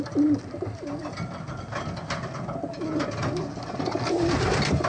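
Racing-pigeon cocks cooing, a run of low, warbling coos one after another, with a couple of short rustles in between.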